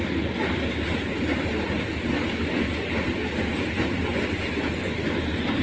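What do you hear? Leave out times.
Combine harvester running steadily while cutting sunflowers: a constant low engine hum under a dense, busy mechanical rattle from the header.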